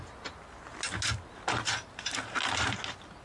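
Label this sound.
handling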